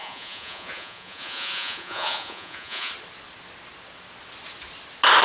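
Aerosol spray hissing in short bursts, about a second in and again about two and a half seconds in, then a louder, sharper burst near the end.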